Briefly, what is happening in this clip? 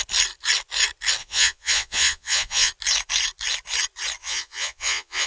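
Coarse 220-grit diamond plate of a hand-held Work Sharp Guided Field Sharpener filed back and forth along a hatchet's steel edge.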